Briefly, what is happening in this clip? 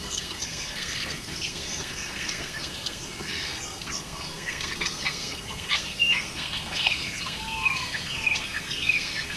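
Many small birds chirping in a busy, overlapping chorus.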